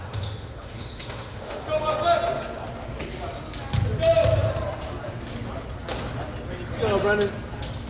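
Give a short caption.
Gym sounds during a break in volleyball play.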